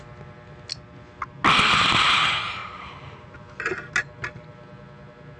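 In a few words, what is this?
noise burst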